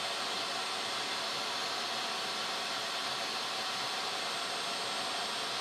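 Vacuum source of a CNC router's vacuum table running, a steady even rush of air with no change in level. It is pulling vacuum through the bed to hold a T-shirt flat and tight.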